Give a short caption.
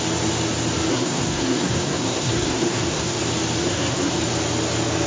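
Steady hum and hiss of a running Walter Helitronic Vision CNC tool grinder and the machinery around it, with a low steady tone under an even hiss.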